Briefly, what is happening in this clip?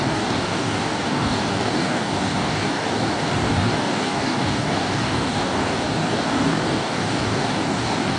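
Small travertine cascades of Havasu Creek rushing steadily over a series of low drops into a pool.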